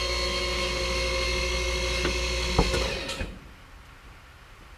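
Handheld electric power tool running with a steady whine, switched off about three seconds in and winding down. There is a sharp knock just before it stops.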